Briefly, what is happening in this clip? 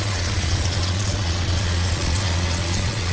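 Masala-coated fish pieces shallow-frying in hot oil in a pan: a steady sizzle with fine crackling, over a steady low hum.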